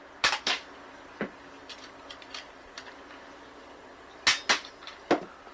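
Finger missiles shooting off a Mechagodzilla costume hand, each with a sharp pop or clack. There is a close pair of clacks about half a second in, another pair about four and a half seconds in, and a single one shortly after.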